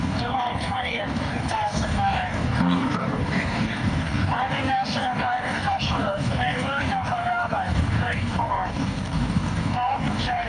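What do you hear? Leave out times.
Street traffic rumbling steadily, with people's voices talking throughout.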